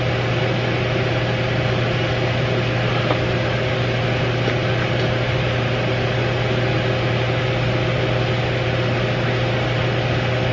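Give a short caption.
Steady mechanical hum with a low drone, a couple of faint steady tones above it and an even hiss, unchanging throughout.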